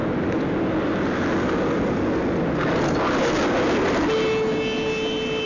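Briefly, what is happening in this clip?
Road and wind noise from a moving scooter in traffic.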